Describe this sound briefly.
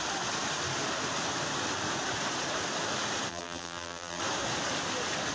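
Steady rushing of floodwater, with faint voices in the background.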